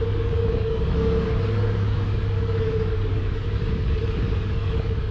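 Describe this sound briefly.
Honda NC750X motorcycle's parallel-twin engine running on the road.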